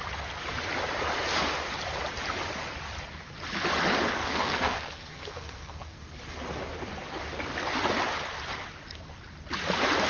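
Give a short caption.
Ocean waves washing ashore.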